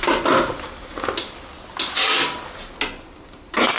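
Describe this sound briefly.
A stainless steel sheet is handled and set on a steel workbench: scraping, rustling and knocks.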